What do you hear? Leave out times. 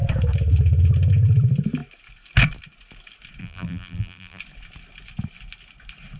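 Underwater sound through a diving camera's housing: low rushing, gurgling water noise in two stretches.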